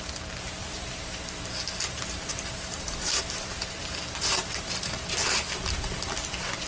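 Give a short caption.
Foil trading-card pack wrapper crinkling as it is torn open by hand: faint, short, scattered rustles and crackles.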